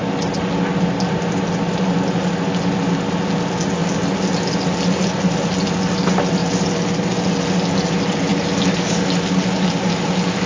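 Floured pork steaks frying in hot grease in a cast-iron skillet: a steady crackling sizzle full of small pops, over a steady low hum. The grease is hotter than the cook wanted.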